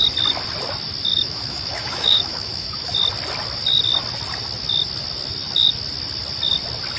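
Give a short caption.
Night insect chorus.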